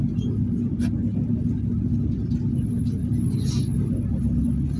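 PAZ-32054 bus engine running, heard from inside the passenger cabin as a steady low rumble with a constant hum.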